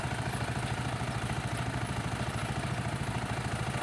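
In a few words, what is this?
tractor engine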